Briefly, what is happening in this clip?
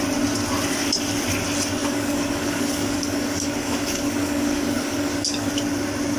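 Chicken wings sizzling in a wok over a steady hum.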